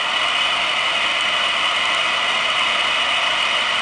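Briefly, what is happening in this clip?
1938 RCA 810K tube radio's speaker giving out a steady hiss of static that grows gradually louder as the tubes warm up on first power-up after restoration, with the dial being tuned between stations.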